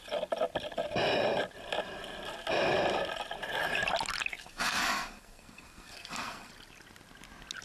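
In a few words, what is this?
snorkel breathing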